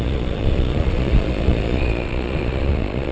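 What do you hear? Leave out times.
Airflow buffeting the camera's microphone in paraglider flight: a steady rumbling wind noise that gusts unevenly.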